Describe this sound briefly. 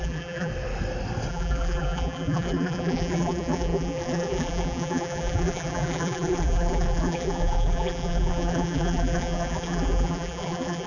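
Two coupled Class 185 diesel multiple units passing slowly, their underfloor diesel engines running, with wheels knocking over the rails and a faint steady whine.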